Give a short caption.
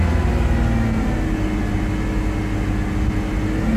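A Dodge Grand Caravan's 3.6-litre Pentastar V6 held at raised revs under light throttle.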